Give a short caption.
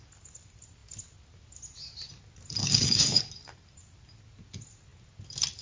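Heavy studded steel tractor tire chains clinking and rattling as they are lifted and hooked onto a rear tire, in several bouts with quiet gaps between.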